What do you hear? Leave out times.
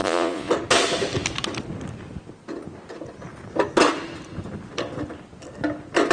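Hand pop-rivet tool worked stroke by stroke, setting pop rivets through a steel handle bracket into sheet metal, with sharp snaps as the rivet mandrels break off. Between the snaps come clinks and rasps of metal.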